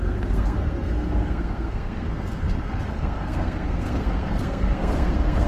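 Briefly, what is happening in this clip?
Street traffic.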